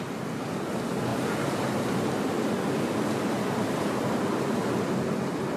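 Steady rushing noise of a heavy snow squall on a city street, wind and distant traffic blended together. It swells a little about a second in.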